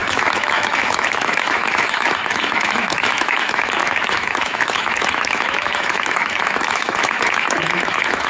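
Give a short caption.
Theatre audience applauding, many hands clapping in a dense, steady patter.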